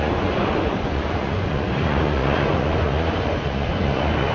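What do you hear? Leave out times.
United Boeing 767 jet airliner passing on final approach and touching down, a steady jet engine rumble with a faint high whine that sinks slowly in pitch.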